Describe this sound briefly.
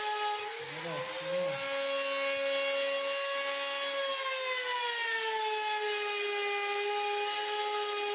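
Handheld electric trim router cutting into a wooden door jamb, its motor giving a high steady whine.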